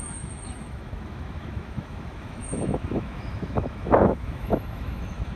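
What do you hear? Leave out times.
Outdoor ambience: a steady low rumble.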